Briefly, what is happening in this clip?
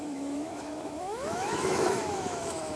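Suzuki GSF1200 Bandit's inline-four engine running in city traffic, its revs climbing briefly.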